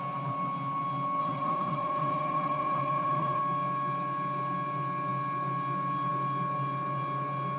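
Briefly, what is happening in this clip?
Stepper motors driving a home-built wooden CNC router's gantry along acme threaded rods in a rapid move back to its origin home position.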